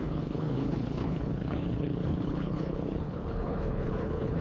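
Vespa scooter engine running under way, with a steady rumble of riding; the engine note dips about three seconds in, then climbs again.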